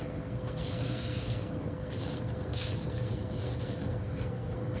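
A plastic ruler and heavy paper brushing and sliding on a tabletop as the ruler is lined up against the paper's edge: a few short soft swishes, over a faint steady hum.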